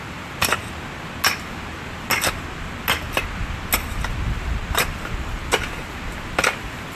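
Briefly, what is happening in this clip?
Hand digging.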